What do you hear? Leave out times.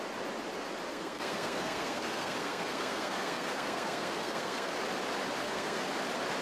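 River whitewater rapids rushing: a steady, even water noise.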